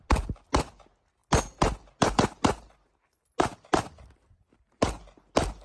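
Staccato P pistol fired about a dozen times in quick pairs and short strings, with gaps of about a second between groups as the shooter moves between targets. Each shot is a sharp crack with a brief echo.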